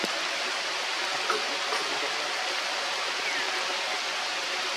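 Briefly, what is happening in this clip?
Steady, even rushing noise of water, with a few faint ticks.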